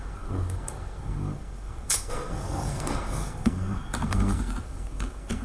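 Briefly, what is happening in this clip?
Typing on a computer keyboard: irregular keystroke clicks.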